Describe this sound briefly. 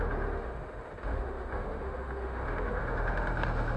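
Engine of a light truck laden with stone blocks running as it manoeuvres slowly over rough ground.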